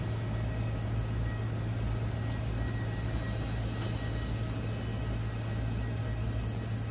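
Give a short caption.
Steady airport apron noise from parked jet aircraft and ground equipment.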